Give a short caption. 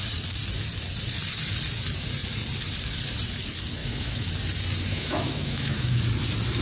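Marinated chicken gizzards and sausages sizzling on a hot barbecue grill grate, a steady hiss over a low rumble.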